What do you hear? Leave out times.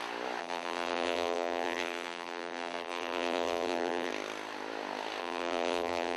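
Quad bike engine revving on a dirt track.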